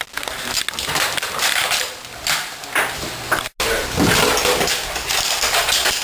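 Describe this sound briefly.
Irregular clicking and clattering of plastic Nerf blasters being handled and fired.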